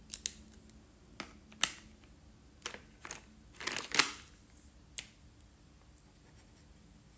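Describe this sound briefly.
Plastic felt-tip markers and their caps clicking and clacking as one marker is put back in its tray and another taken out.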